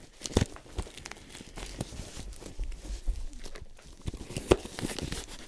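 Cardboard shipping box being handled and torn open: packing tape and cardboard ripping and crinkling, with scattered sharp knocks and clicks.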